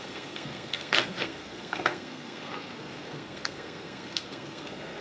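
Knife cutting through a marron's (freshwater crayfish) shell on a wooden chopping board: a handful of short, sharp cracks and knocks. Under them runs a steady rush of wind.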